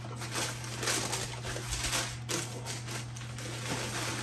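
Paper rustling and crinkling in irregular bursts as the wrapping paper is pulled out of a sneaker box, over a steady low hum.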